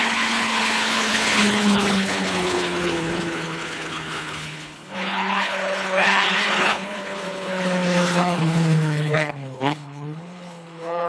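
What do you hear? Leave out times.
Hill-climb race cars driven flat out up a twisting mountain road, their engines revving hard. The pitch climbs and drops again and again with the gear changes and the lifts for the bends.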